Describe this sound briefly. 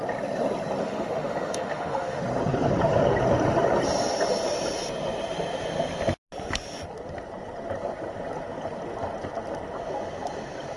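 Underwater wash of a scuba dive recorded on a camera below the surface.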